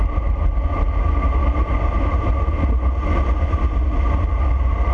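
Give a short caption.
Wind rushing over the camera microphone during a fast road-bike descent: a steady low rumble, with tyre noise on asphalt and a thin, steady whine over it.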